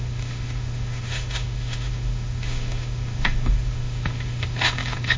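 A few faint clicks and taps of small glass ampoules holding metal samples being handled and set down, the sharpest about three seconds in, over a low steady hum.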